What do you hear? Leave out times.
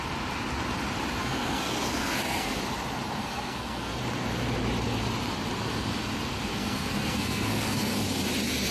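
Cars driving past on a rain-wet road.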